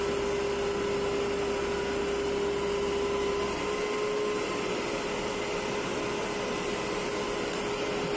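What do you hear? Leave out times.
DC shunt motor driving a 3.5 kVA alternator, running steadily with a whirring hum and a steady whine, the alternator on open circuit.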